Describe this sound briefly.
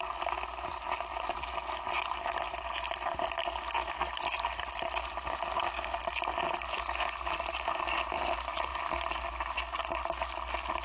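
Block of ice melting under water, heard through contact microphones frozen inside it: a dense, irregular crackle of tiny clicks and pops that goes on without a break.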